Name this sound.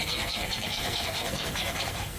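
glue bottle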